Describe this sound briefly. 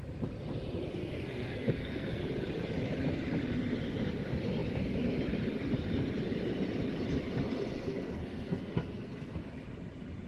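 EN57 electric multiple unit passing close by: a loud rumble of wheels on the rails with a few sharp clacks over rail joints.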